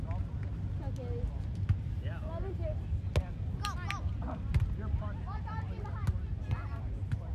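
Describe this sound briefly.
Beach volleyball being played.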